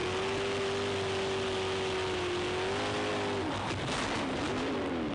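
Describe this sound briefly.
Racing jet boat's engine running hard at a steady high pitch, mixed with rushing wind and water.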